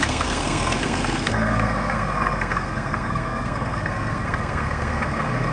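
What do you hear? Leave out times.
Diesel engine of a loaded homemade logging truck running steadily under load with a knocking clatter as it crawls through mud. The sound changes abruptly a few times.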